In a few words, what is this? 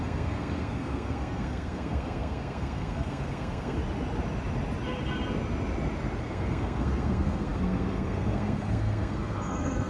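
siren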